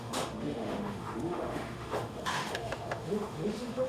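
Murmur of voices in the background, with a few short clicks of steel chopsticks against plates and bowls, about half a second and two and a half seconds in.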